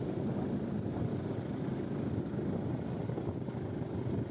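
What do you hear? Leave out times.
Motorcycle riding along at a steady speed: a continuous engine drone mixed with road noise.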